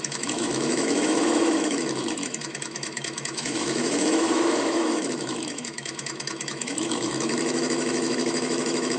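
WonVon engine sound simulator playing a simulated engine through its small speaker: idling, revving up and back down twice, then held at higher revs for about four seconds before dropping back to idle near the end.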